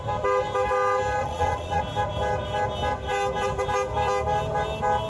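Several car horns honking over and over in a pulsing rhythm, celebratory honking in the street, over a low rumble of traffic.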